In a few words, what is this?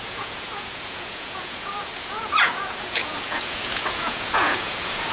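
puppy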